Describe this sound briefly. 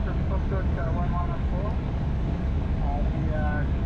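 Steady low rumble of airflow and engines in a jet airliner's cockpit on final approach, with faint voices coming and going over it.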